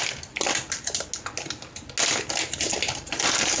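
Clear plastic packaging bag crinkling and crackling in irregular bursts as hands open it and handle the plastic accessory trays inside, with a louder burst about two seconds in.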